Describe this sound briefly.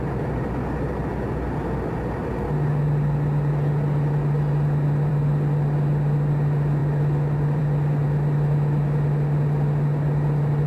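Airbus A320 in flight, heard from a cabin window seat beside the engine: a steady engine and airflow drone.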